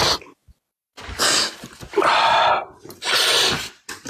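A person breathing heavily close to the microphone: four loud, breathy gasps with short silences between them.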